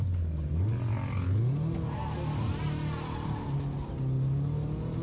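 Mitsubishi Lancer engine, freshly given a full rebuild, accelerating on the road. The revs rise about half a second in, hold steady through the middle, dip briefly, and start rising again near the end.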